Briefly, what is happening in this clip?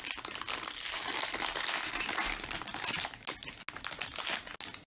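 Foil wrapper of a Panini Origins basketball card pack crinkling and crackling as it is torn open and pulled apart by hand.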